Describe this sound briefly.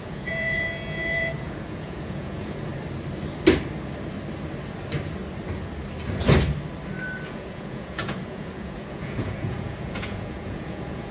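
A TTC streetcar in motion, heard from on board: a steady low rumble.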